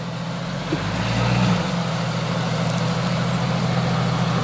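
Lifted Jeep Cherokee XJ's engine running at low revs as it crawls slowly over rough ground, picking up briefly about one and a half seconds in and then holding steady.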